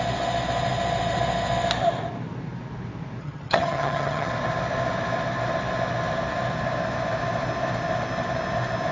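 Electric actuator of a Kolpin DirtWorks Category 0 3-point hitch running with a steady whine, shutting off with a click about one and a half seconds in, then clicking back on under two seconds later and running on.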